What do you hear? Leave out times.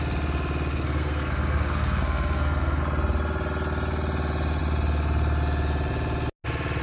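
Motor boat's engine running steadily with an even low throb.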